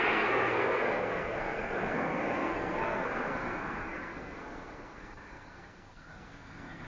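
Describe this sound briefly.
Armstrong Whitworth Apollo airliner's four Armstrong Siddeley Mamba turboprop engines during a flypast.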